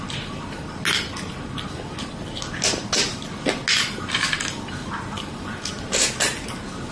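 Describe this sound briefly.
Eating by hand, a meal of rice and sucking snails: a string of short, sharp clicks and smacks at irregular intervals, some coming in quick pairs.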